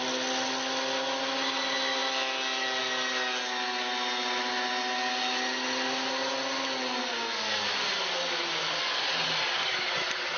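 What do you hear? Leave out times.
Fujiyama PP9012 benchtop thickness planer switched on.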